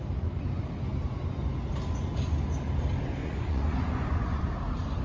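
Alstom Citadis light rail tram running along the street amid traffic: a steady low rumble with a faint whine early on fading out, a few light clicks, and a swell of running noise around three and a half seconds in.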